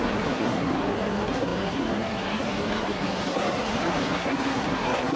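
Steady rush of waves and surf, with wind buffeting the microphone.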